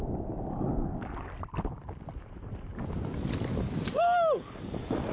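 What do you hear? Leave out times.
Sea water splashing and churning around an action camera as a man dunks his upper body into cold surf, with wind buffeting the microphone.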